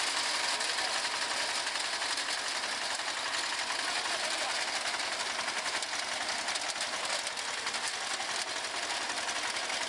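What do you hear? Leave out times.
Tractor engine running with a tractor-mounted reaper working, a loud, steady mechanical noise with no letup.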